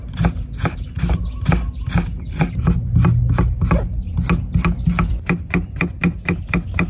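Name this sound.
knife chopping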